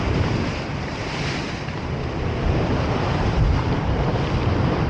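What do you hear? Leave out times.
Sea waves breaking and washing against rock, with wind buffeting the microphone as a low rumble.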